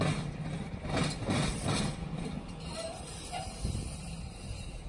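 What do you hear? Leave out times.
TECO Line streetcar passing, its wheels clunking heavily over the track.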